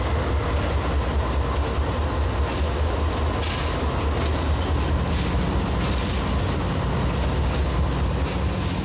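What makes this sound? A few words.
diesel locomotive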